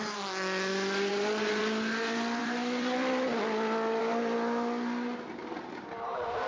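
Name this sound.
race car engine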